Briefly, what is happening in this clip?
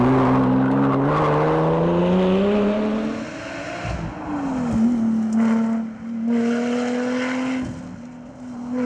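Supercharged V6 engine of a Lotus Exige rally car driven hard, its note climbing and dropping again and again through gear changes and braking, with short dips in loudness between bursts of throttle.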